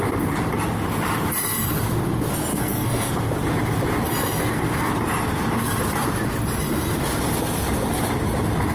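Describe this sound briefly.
CSX freight train's double-stack well cars rolling past, a loud, steady noise of steel wheels running on the rails.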